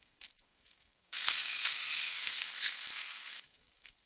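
Crushed aluminium soda cans sliding and rattling together as a heap of them is tipped out. It is a rustling hiss with a few light clinks that starts about a second in and stops abruptly near the end.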